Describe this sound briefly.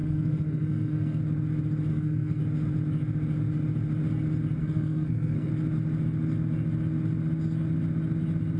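Tow boat's engine running at a steady speed, a constant low drone that does not change, with the rush of the churning wake behind the stern.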